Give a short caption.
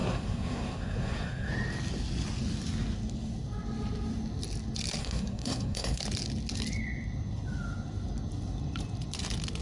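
Sand being scooped and poured over a plastic toy crocodile, gritty scraping and pattering in repeated short bursts.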